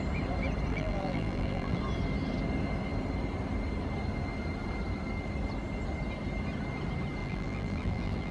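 Airbus A319 jet climbing away after takeoff: a steady low rumble of its engines with a thin high steady tone, slowly growing fainter.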